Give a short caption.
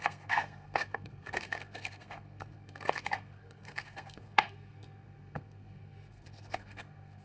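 Kitchen knife slicing tomatoes on a plastic cutting board.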